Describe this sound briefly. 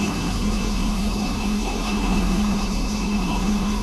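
Large automatic gantry sewing machine with a rotary sewing head running.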